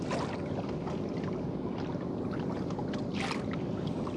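Steady low rumble of a small fishing boat on the river, with two faint short knocks or splashes, one about a third of a second in and a brighter one about three and a half seconds in.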